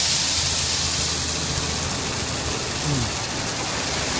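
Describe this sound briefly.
Three-quarter crushed gravel sliding off the tipped bed of a dump truck onto a pile.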